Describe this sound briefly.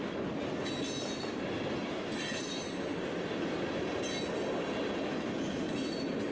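Freight train cars rolling past: a steady rumble of steel wheels on rail, with frequent short, high-pitched wheel squeals coming and going.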